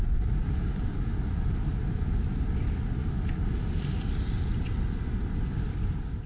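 Wind buffeting the microphone as a low, uneven rumble, with grass rustling for a couple of seconds from about three and a half seconds in as the camera is pushed close into the grass. The sound cuts off suddenly at the end.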